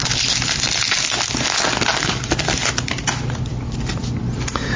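Crinkling and rustling of a foil trading-card pack wrapper as hockey cards are handled, dense for the first few seconds and then dying down.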